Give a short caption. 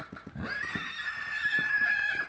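Horse neighing.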